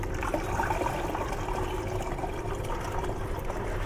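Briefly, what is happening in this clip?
Water and silver sludge poured from a plastic bucket into a plastic colander, splashing and trickling through the mesh as the iron wire pieces are tipped out.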